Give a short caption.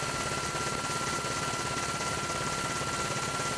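Steady helicopter engine and rotor noise: an even rushing sound with several constant whining tones over it, unchanging throughout.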